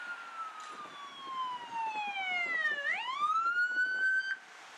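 Ambulance siren wailing: one long, slow fall in pitch, then a quick rise back up, stopping abruptly about four and a half seconds in.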